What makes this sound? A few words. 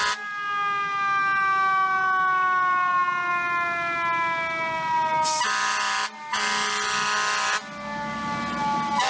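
fire truck siren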